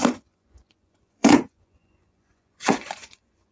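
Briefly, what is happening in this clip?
Small fried dough twists (mahua) crunching and crackling as hard-soled shoes step on them and grind them into crumbs on a paper sheet.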